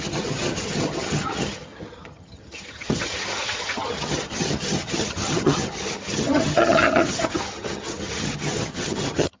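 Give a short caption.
Rapid back-and-forth scraping of a hand tool over the surface of a plastic barrel at its crack.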